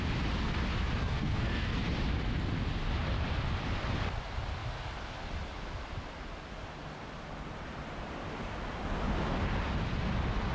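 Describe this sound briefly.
Wind buffeting the microphone over the wash of Indian Ocean surf breaking on the beach.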